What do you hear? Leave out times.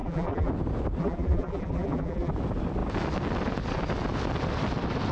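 Road and wind noise of a moving car.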